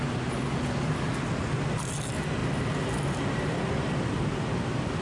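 Steady street traffic noise with a constant low engine hum underneath.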